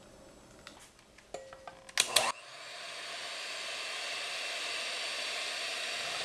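A few sharp clicks and knocks, then an electric hand mixer running steadily, its beaters whipping cream in a glass bowl; the whirring starts about two seconds in and builds over a second or so.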